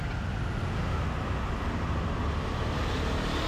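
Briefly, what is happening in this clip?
A motorbike riding through city traffic: its engine's pitch rises and falls several times as it speeds up and slows, over a steady low rumble, with other cars and motorbikes around it.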